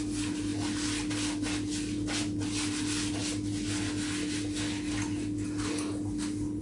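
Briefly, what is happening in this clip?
Paper napkin rustling and rubbing in short, irregular strokes as hands are wiped, over a steady low electrical hum.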